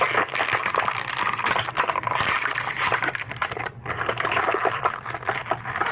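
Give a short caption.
Clear plastic toy packaging crinkling and crackling as it is handled and torn open, with a couple of brief pauses.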